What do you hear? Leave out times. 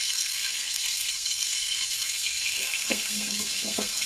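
Hot oil sizzling steadily in pans with whole spices and bay leaves, with a few light knocks scattered through.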